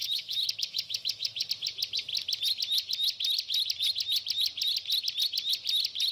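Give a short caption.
Ciblek (prinia) singing a long, fast, high-pitched trill of rapidly repeated notes, broken by brief pauses a few times.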